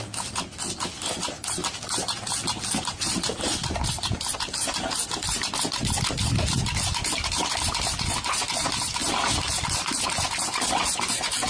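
Boxer dog snapping at a stream of water from a squirt toy: a fast run of wet snaps and splatters, several a second, over the hiss of the spray.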